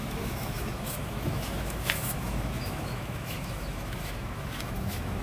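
Steady low outdoor rumble, like wind on the microphone, with scattered light clicks and taps and one sharper click about two seconds in.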